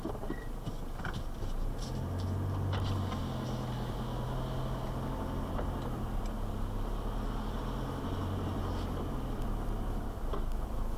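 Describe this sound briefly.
A four-wheel-drive's engine running at low revs, heard from inside the cabin, its note rising and falling a little. Occasional knocks and rattles sound over it.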